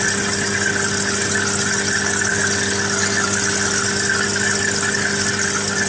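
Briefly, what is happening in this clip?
Aquarium pump humming steadily, with a constant trickle of water.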